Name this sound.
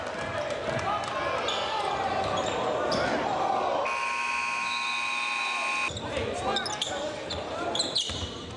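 scoreboard buzzer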